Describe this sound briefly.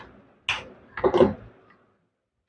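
Irregular clicks, knocks and clatter of angle grinder parts, the gear head, armature and plastic motor housing, being handled and fitted together on a workbench.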